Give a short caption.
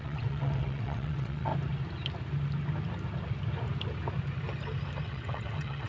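A steady low droning hum, with faint scattered clicks.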